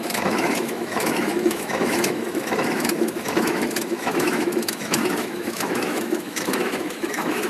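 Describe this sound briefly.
Automatic play dough extruding and packing machine running steadily, its mechanism clicking in a rapid, even rhythm.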